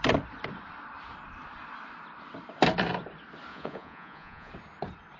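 A few knocks and thuds on a fishing kayak, the loudest a short cluster about two and a half seconds in, with lighter ones near the start and end, over a faint steady hiss.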